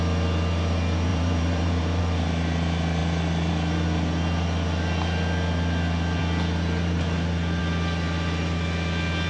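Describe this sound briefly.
Kubota BX23S subcompact tractor's three-cylinder diesel engine running steadily as the tractor pulls a fallen tree out of the pond on a tow rope.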